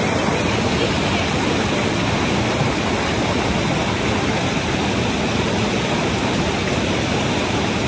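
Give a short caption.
Steady rush of a river pouring over small waterfalls and cascades between boulders.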